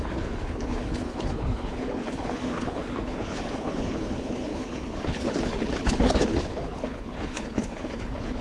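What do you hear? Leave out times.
Mountain bike rolling fast down a dirt singletrack: steady tyre noise on the dirt with frequent clattering knocks and rattles as the bike hits bumps.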